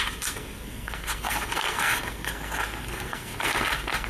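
Fingers picking at the wrapping of a small product package, trying to open it: crinkling and rustling of the packaging, with two sharp ticks in the first half second and a louder stretch of rustling near the end.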